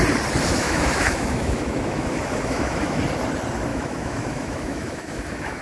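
Sea waves breaking and washing over the rocks of a stone breakwater: a wave crashes at the start and the surf stays loudest for about two seconds, then settles into a steadier wash. Wind buffets the microphone throughout.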